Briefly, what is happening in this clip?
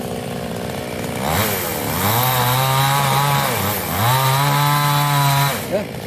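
A small two-stroke New West chainsaw cutting sengon logs. It idles between cuts and revs up several times as it goes through the wood.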